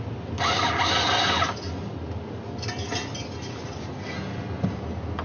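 Cordless driver with a string-winder bit spinning a guitar tuning peg, winding a plain string onto the post in short bursts: a run of about a second near the start, fainter spurts in the middle, and another brief burst at the end.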